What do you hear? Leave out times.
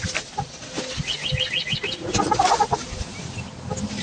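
Hens clucking faintly in short runs, with light rustling and a few soft knocks as dry hay is pulled from a plastic bucket and packed into wooden nest boxes.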